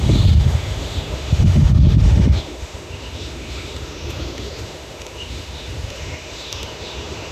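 A low rumbling noise on the microphone for about three seconds, then faint, brief bird chirps in the background.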